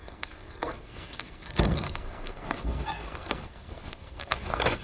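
Blue painter's tape being peeled off a fiberglass centerboard: scattered crackles and ticks as it pulls away, with a low thump about two seconds in and another near the end.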